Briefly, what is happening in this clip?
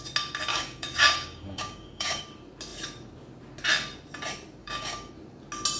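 Pounded long-bean salad being scraped out of a terracotta mortar: a quick series of short scraping strokes against the clay.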